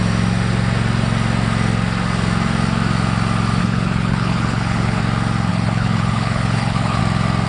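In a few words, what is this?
garden tractor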